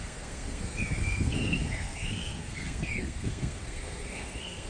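Birds chirping: a string of short, quick high chirps over a steady low background rumble.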